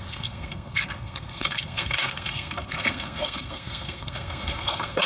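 Light metallic clinks and jingles of hand tools and bolts being handled while unbolting parts around the alternator, scattered irregularly, with a sharper clink near the end.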